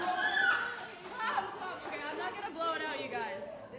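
Several people talking over each other in a lively chatter.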